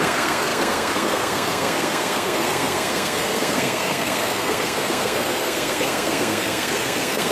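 Steady rushing of a fast-flowing creek over rocks, its strong current making an even, unbroken sound.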